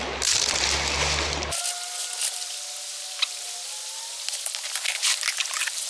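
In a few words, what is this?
gravel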